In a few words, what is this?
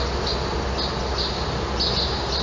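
insect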